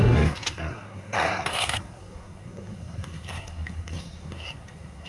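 Rustling at first, then faint scattered small clicks and scrapes of a hand threading a new spark plug into the spark-plug hole of a Honda Vario 150 scooter engine.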